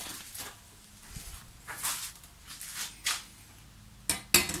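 Thin aluminium sheet being pressed and bent by hand over a wooden workbench edge: a few short scuffs and flexing noises, the loudest near the end.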